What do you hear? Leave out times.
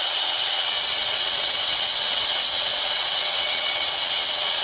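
Sawmill band saw running and ripping a long wooden plank.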